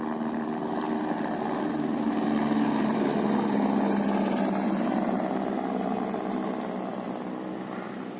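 Helicopter flying past, growing louder to a peak about three and a half seconds in and then fading as it moves away.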